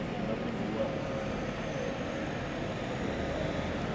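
Steady city-centre street traffic noise: a continuous even wash of road-vehicle sound.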